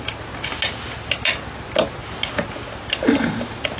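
Irregular sharp clicks and light taps from parts being handled at a Yamaha YBR 125's right-side crankcase cover during engine reassembly, about ten in all, with a short low scrape about three seconds in.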